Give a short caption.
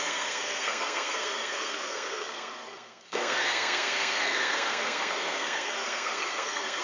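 Upright vacuum cleaner switched on, its motor spinning up with a rising whine and running pretty noisy.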